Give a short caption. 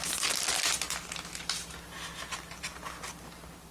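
Thin plastic film crinkling and rustling in irregular bursts as it is peeled off a plastic bento tray.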